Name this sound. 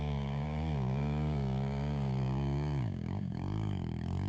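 motorcycle engine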